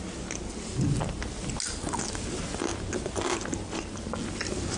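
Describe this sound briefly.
Close-miked mouth sounds of a person chewing grilled chicken: soft, wet chewing with scattered clicks and lip smacks.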